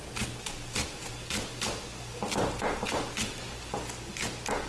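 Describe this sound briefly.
Chef's knife chopping green onions on a cutting board.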